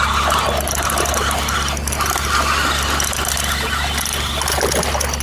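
Water splashing and faint clicks as a hooked speckled trout is reeled in on a spinning rod, over a steady low hum.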